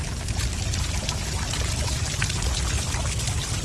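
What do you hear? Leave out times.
Small rock fountain: several low water jets splashing steadily onto stones.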